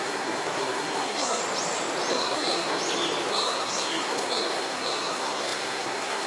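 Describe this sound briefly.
Steady rush of running water.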